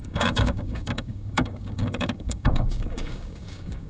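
Handling noise inside a car: scattered clicks and knocks with rustling as hands and the camera move against the carpeted footwell and interior trim, over a low rumble. The sharpest click comes about one and a half seconds in.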